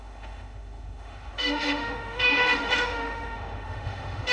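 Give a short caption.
WDG4 diesel locomotive sounding its horn, several notes at once, as it approaches.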